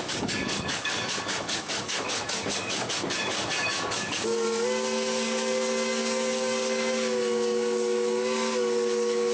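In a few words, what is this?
steam whistle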